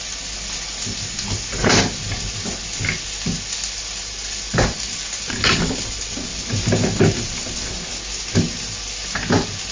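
Beef and vegetable stir-fry sizzling in a metal wok on an electric hob. A metal spatula scrapes and taps against the pan at irregular intervals, loudest about one and a half seconds in.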